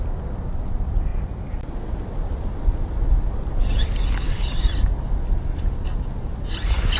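Wind buffeting the microphone, a steady low rumble, with two short bursts of higher hiss or rustle about three and a half and six and a half seconds in.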